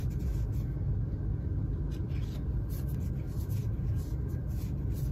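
Baseball trading cards being flipped through by hand: soft, scattered paper flicks and rubs over a steady low hum.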